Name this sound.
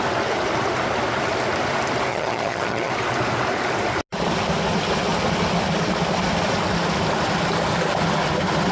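stream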